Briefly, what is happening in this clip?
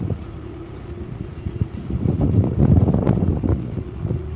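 The lifting crane's engine runs steadily with a held whine.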